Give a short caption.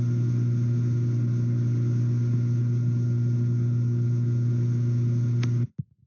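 Steady electrical hum with several overtones, over tape hiss, from an old cassette recording.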